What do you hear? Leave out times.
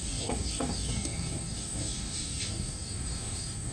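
Outdoor ambience: birds chirping over a steady low rumble and a constant high hiss.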